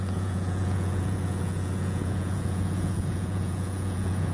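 Drilling rig running steadily, a constant low drone with an even hiss over it, as compressed air is blown down the borehole.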